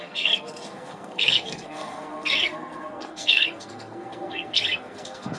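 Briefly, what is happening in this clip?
A flock of budgerigars chattering in an aviary.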